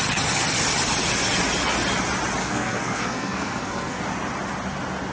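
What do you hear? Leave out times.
Road traffic on a wet highway.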